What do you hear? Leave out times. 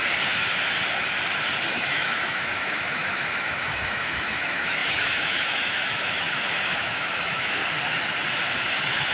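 Steady rushing of river water pouring past a brick weir wall, an even hiss with no breaks.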